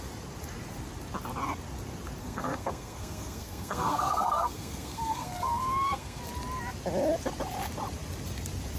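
Hens clucking as they forage, a handful of short calls scattered through, the loudest about three and a half to four and a half seconds in, over a low steady rumble.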